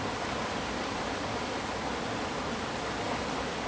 Stream sound, Waterfall
Zoom H2n MS+ XY
Jiaoxi Township, 白石腳路199號, 7 December 2016